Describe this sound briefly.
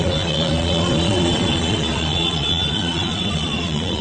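Motorcycles of a motorcade running along a city street, with people's voices over the engine noise.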